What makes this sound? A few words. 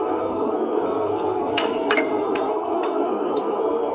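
utensils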